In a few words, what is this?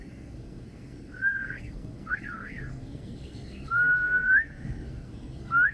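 whistling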